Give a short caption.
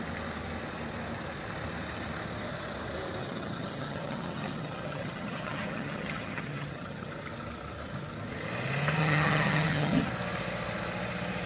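Cars on a wet, icy road: a steady hiss of tyres and traffic.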